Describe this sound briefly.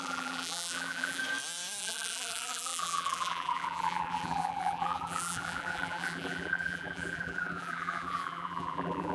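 Several gas-powered large-scale RC cars, Losi minis and HPI Baja 5Bs with small two-stroke engines, racing together: the engines rev up to a high whine and drop back again and again as the cars accelerate and ease off, their pitches overlapping.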